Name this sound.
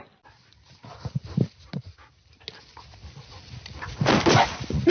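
dog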